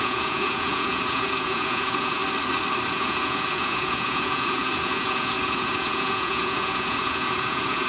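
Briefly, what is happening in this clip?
Oster glass-jar blender's motor running steadily at speed, pureeing tomatillo salsa.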